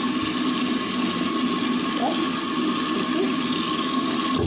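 Bathroom sink tap running steadily, its stream splashing into the washbasin while a shoe is rinsed under it. The flow cuts off suddenly near the end, with a low thump.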